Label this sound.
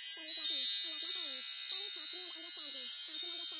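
wind chimes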